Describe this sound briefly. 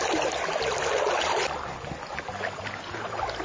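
A released chub splashes at the surface as it darts away.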